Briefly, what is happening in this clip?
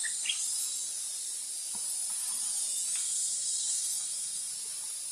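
Insect chorus.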